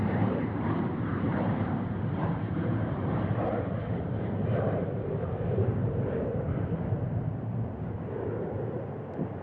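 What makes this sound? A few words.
jet engine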